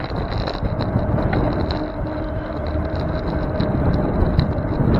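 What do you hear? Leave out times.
Wind and road rumble of a bicycle ride, heard through a bike-mounted camera's microphone.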